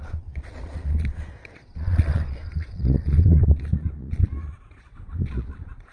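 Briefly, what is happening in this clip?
Wind gusting over a handheld phone's microphone in irregular low rumbles, with a woman breathing hard as she walks.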